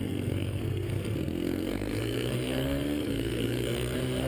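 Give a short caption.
Dirt bike engine heard from on board, revving up and easing off again and again.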